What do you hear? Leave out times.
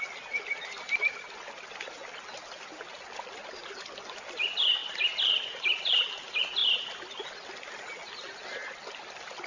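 Steady rush of a flowing stream.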